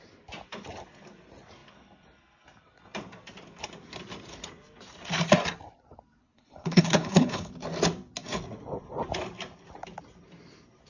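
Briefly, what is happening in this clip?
Irregular clicks, taps and rustles of handling, coming in clusters with quiet gaps between them.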